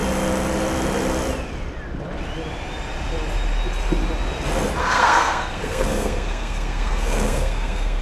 Gerüstbau. Große Bergstraße. 07.10.2009 - Renovierungsarbeiten am Forum Altona
Altona, Hamburg, 7 October 2009, ~13:00